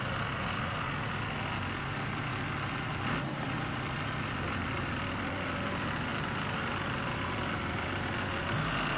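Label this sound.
tractor engine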